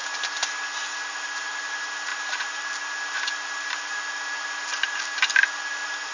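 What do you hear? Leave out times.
Fingers pressing and rubbing a vinyl sticker skin onto a drone's plastic arms: scattered light taps and rubs over a steady faint hum.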